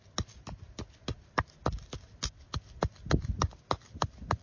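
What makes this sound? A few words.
knocking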